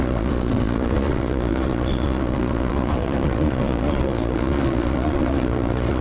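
Steady background hubbub of indistinct voices over a low rumble, starting after a brief dropout at the very beginning.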